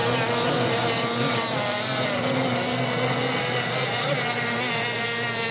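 Two-stroke racing outboard engines of small race boats running at full throttle, several engines overlapping at different pitches that waver as the boats pass.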